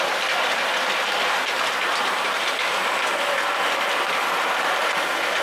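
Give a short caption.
A Bachmann OO gauge Class 20 model diesel hauling goods wagons runs along model railway track: a steady rattling hiss of wheels on rail, dotted with quick clicks over the rail joints.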